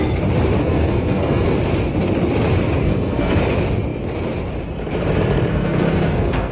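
A train passing, a loud steady rumble that comes in suddenly and holds at an even level.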